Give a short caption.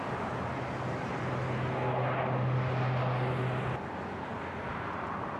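Four-engine Lockheed C-130 Hercules turboprops droning through takeoff and climb-out.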